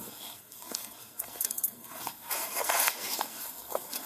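Irregular rustling and scuffing of clothing rubbing against a police body-worn camera's microphone at close range during a handcuffing.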